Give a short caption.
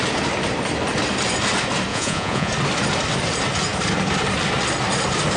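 A rake of railway passenger coaches rolling past at speed, their wheels clicking steadily over the rail joints.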